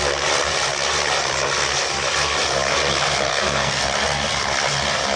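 SAB Goblin 700 electric radio-controlled helicopter flying low aerobatic manoeuvres: its rotor blades make a loud, steady whirring chop.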